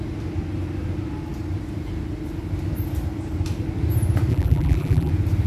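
Steady low rumble with a droning hum, growing louder about three and a half seconds in, with a few faint clicks.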